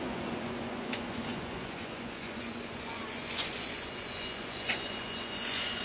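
A commuter rail train's wheels passing, with a steady high-pitched wheel squeal that grows louder through the middle of the pass. A few sharp clicks come from the wheels as the train rolls by.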